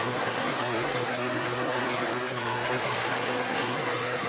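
An electric blower running steadily: a loud, even rush of air over a low hum.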